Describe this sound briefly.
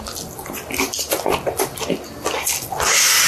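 Close-up eating sounds: chewing and slurping mouthfuls of braised pork and kimchi stew, broken by short clicks of chopsticks and a spoon against the dishes.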